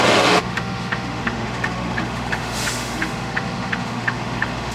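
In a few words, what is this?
truck engine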